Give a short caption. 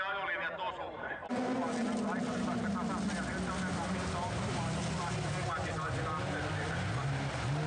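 Several Volkswagen Beetle folk-race cars with air-cooled flat-four engines revving hard as the pack races on a gravel track, the engine notes rising and falling with throttle and gear changes.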